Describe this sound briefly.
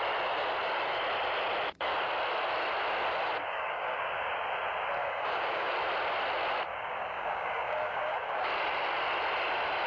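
Handheld FM transceiver's speaker hissing loudly with the noisy satellite downlink.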